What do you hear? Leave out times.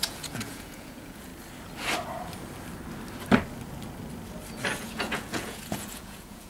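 A knife cutting through a pig carcass, with scattered short cracks and knocks.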